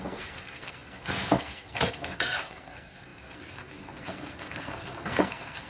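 Metal spoon clinking against a stainless steel saucepan as rice vermicelli is stirred and lifted in boiling water. A few sharp clinks come about one to two seconds in, and another near the end.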